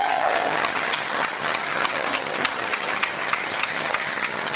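Audience applauding, the clapping falling into a steady rhythm of about three claps a second. A held note slides down and dies away at the very start.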